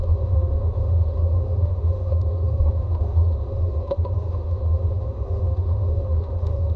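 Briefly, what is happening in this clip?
Steady road rumble of a bicycle being ridden.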